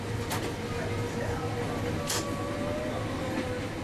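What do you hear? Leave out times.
Gråkallbanen tram running along the track, heard from inside the driver's cab: a steady rumble of motors and wheels.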